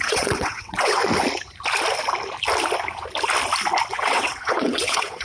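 Legs wading through shallow floodwater, the water swishing and splashing with each stride in steady, repeated surges.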